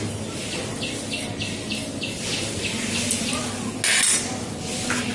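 Steel spoon scraping and knocking against a stainless-steel bowl as a thick paste is spooned onto chicken, with one sharp metallic clatter about four seconds in.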